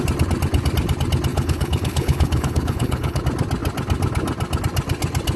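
Boat engine running steadily, with a fast, even chugging beat.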